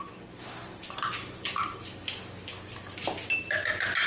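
Small plastic spice container being tapped and shaken over a measuring spoon to get the last of the dried dill weed out: a few light clicks, then a quick run of clicks and clinks near the end, the loudest part.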